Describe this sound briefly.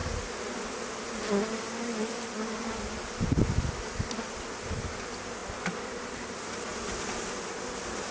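A mass of honey bees buzzing steadily as a package colony is brushed into a hive body. Several times single bees buzz louder close by, some dropping in pitch as they pass.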